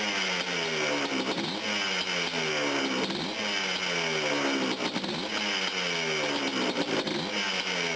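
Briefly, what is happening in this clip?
Yamaha Blaster's air-cooled two-stroke single-cylinder engine running on its first break-in heat cycle.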